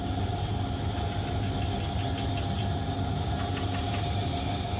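Steady low machine hum with a constant tone above it, and a few faint ticks about two to four seconds in.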